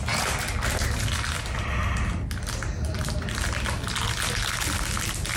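Plastic sleeve of round crackers crinkling and rustling in the hands as crackers are pulled out of it, a steady run of small crackles.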